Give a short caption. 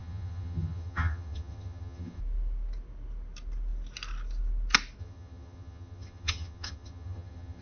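Plastic Lego Technic parts clicking and knocking as they are handled: a series of sharp separate clicks and short rattles.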